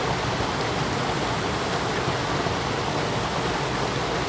茅埔坑溪, 南投縣埔里鎮桃米里 - sound of water streams
sound of water streams, In Wetland Park
Zoom H2n MS+XY
Puli Township, 桃米巷11-3號, 11 August, 06:49